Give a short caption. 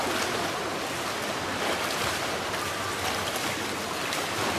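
Swimmers moving through the water of an indoor pool: a steady rushing, splashing wash of water with no distinct single strokes.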